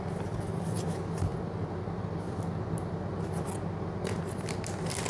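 Cardboard ice-cream box and the cone's paper sleeve being handled: scattered crinkling and scraping, with one sharp click a little under one and a half seconds in, over a steady low hum.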